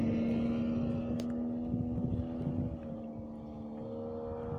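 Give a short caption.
Engine of a Plancraft Sabre motorboat running at speed, a steady drone that grows fainter as the boat pulls away.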